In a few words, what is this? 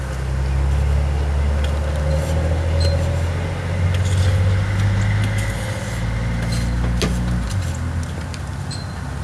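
vehicle engine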